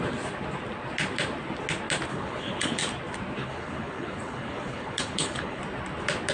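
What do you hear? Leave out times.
Small push-button switches clicking irregularly, often in quick press-and-release pairs, as they are worked to drive the motors of a homemade robotic arm.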